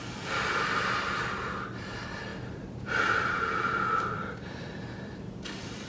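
A man breathing hard from exertion during a resistance-band exercise, with two long, heavy exhales: one about half a second in and another about three seconds in.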